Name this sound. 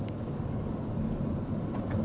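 car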